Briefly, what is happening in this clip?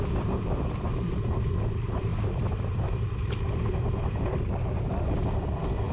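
Steady wind noise on the microphone and rumble from a mountain bike rolling downhill on a dirt trail, with a few sharp clicks and rattles.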